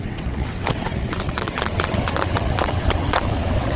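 Footsteps on dry grass and dirt: a series of light, irregular clicks over a low rumble.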